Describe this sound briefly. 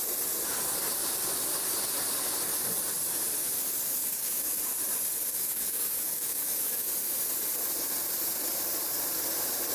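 Dry ice blasting gun blasting a car's wheel well: a loud, steady hiss of compressed air and dry ice pellets, run at a raised pressure and a larger pellet size.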